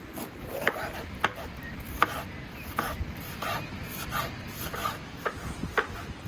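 Kitchen knife chopping a red bell pepper on a wooden cutting board: sharp knocks of the blade on the board at an uneven pace, about one or two a second, starting about half a second in.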